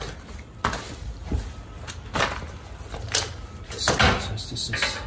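Metal sockets and lug nuts being set down and handled on a shop floor mat: about five sharp knocks and clanks with small rattles between them, the loudest a little past the middle.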